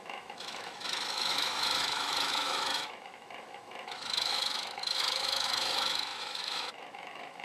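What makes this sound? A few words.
wood lathe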